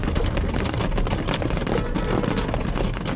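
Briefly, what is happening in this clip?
Rain falling on window glass.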